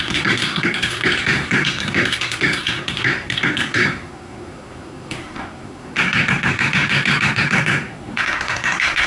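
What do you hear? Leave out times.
Two mechanical keyboards typed on at the same time, one hand on each: a fast, dense run of key clacks. The runs break off briefly now and then.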